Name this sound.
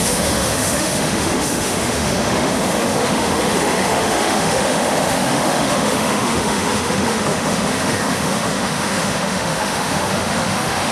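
freight train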